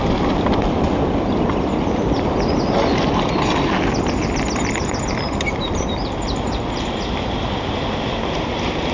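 Wind rushing over the microphone and tyre noise from a bicycle rolling along a tarmac path, with a few knocks right at the start. About two to four seconds in, a bird sings a quick run of short, high repeated notes.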